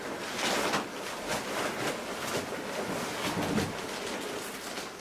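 Rustling and crinkling of a tactical medic's kit bags and plastic-wrapped supplies being handled, with a few louder rustles.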